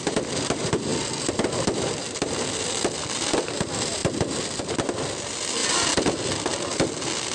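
Fireworks going off: a dense, rapid, uneven string of firecracker bangs and crackles with no pause.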